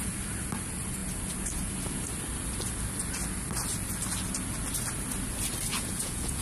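Basketball bouncing on an outdoor concrete court, two sharp bounces about three seconds apart, with players' footsteps and shoe scuffs ticking in between over a steady hum.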